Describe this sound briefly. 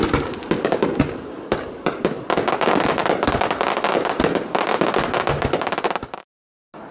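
Fireworks barrage: a dense, continuous stream of crackling and popping, with several whistling shells whose pitch falls.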